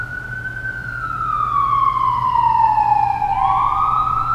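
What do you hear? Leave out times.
A siren wailing.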